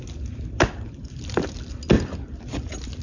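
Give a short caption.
Ice axe picks struck into thin ice with short swings, the tools choked up at the upper pommel.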